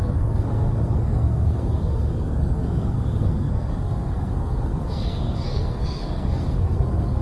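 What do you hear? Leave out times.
Steady low wind rumble on the microphone.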